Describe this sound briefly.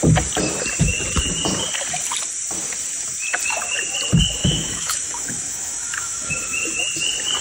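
Paddling a small boat with a wooden paddle: water splashing and a few irregular knocks of the paddle against the hull, over a steady high insect buzz.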